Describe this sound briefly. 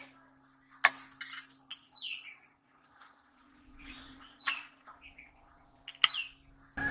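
Birds chirping over and over in short, downward-sliding calls, with scattered sharp clicks and a low steady hum that comes and goes.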